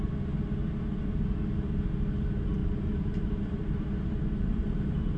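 Steady low hum and rumble of a car ferry's engines running while the ship is under way, heard from on board.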